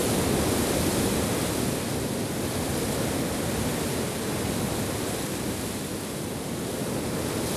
Long Lane, Ackworth, West Yorkshire, UK - Strong wind in dry oak leaves